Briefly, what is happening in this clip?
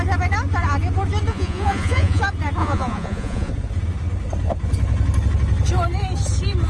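Auto-rickshaw engine running under way, a steady low drone heard from inside the open cabin.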